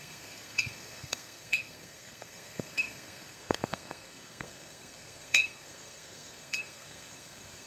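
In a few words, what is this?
glass bottles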